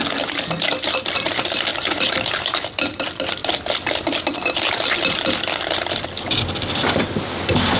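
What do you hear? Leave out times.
Wire whisk beating wet cake batter in a glass mixing bowl: a fast, steady run of clicks and scrapes against the glass.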